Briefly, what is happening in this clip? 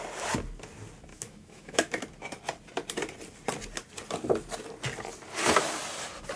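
A cardboard display box being handled and its inner tray slid out of the outer sleeve: irregular cardboard scraping and rubbing, broken by scattered taps and knocks.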